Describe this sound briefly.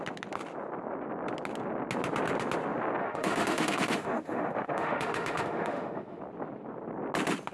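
Humvee turret-mounted machine gun firing in repeated short bursts of several rounds each, with the reports echoing between bursts.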